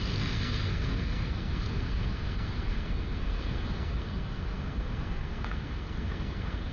in the park, birds, A group of old people playing croquet on the green space, wind, Binaural recordings, Sony PCM D100+ Soundman OKM II